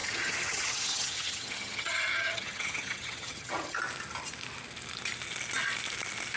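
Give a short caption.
Bacon, onions and buttered buns sizzling steadily on a hot Blackstone gas griddle's steel cooktop.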